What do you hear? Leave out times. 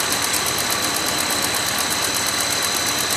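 FTPEG 1000 compound bubble film machine running: a steady mechanical hum with a constant high-pitched whine over it.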